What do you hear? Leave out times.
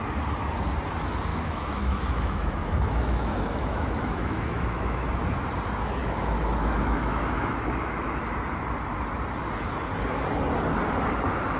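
Road traffic on a city street: a steady rumble of cars, with several vehicles growing louder and fading as they pass close by.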